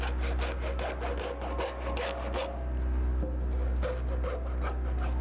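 Fine-toothed mini hacksaw from a Black+Decker 108-piece kit cutting through a white plastic pipe with quick back-and-forth strokes. The strokes grow lighter about halfway through.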